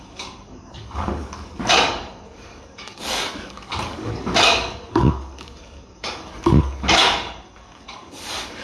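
Loaded barbell deadlifted for reps: the plates knock and clank each time the bar comes down to the floor. There are four sharp, loud knocks about two and a half seconds apart, with lighter clicks between them.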